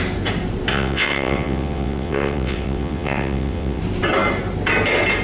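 Scattered light metal clinks and knocks, the loudest a little over half a second in: a tubular steel motorcycle crash bar and its mounting bolt being handled and shifted into line against the bike's frame.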